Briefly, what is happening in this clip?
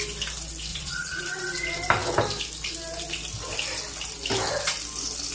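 Fish frying in hot oil in a nonstick pan, a steady sizzling hiss.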